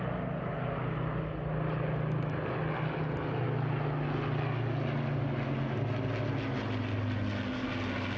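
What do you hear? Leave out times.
A formation of propeller warplanes, an Avro Lancaster flanked by a Spitfire and a Hurricane, passing overhead: the deep, steady drone of several piston engines, the Lancaster's four Rolls-Royce Merlins among them. The sound swells as the formation comes in.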